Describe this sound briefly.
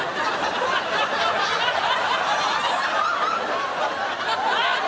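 Studio audience laughing, a steady run of many people chuckling and laughing together.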